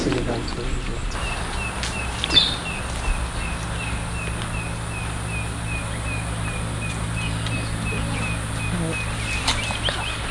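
A bird repeating one short high note about three times a second, over a low steady outdoor rumble.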